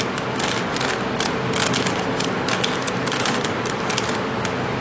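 Stickerless plastic 3x3 Rubik's cube being turned by hand through a run of face turns: quick, irregular plastic clicks and clacks as the layers snap round.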